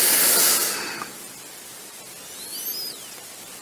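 A breathy hiss, like a long exhale, for about the first second, fading away. Then quiet outdoor ambience with a faint bird chirp about three seconds in.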